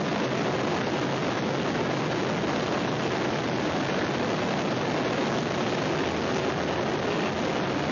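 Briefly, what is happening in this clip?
Steady cabin noise of an airliner in flight, heard from inside the cabin: engine and airflow noise, unchanging throughout.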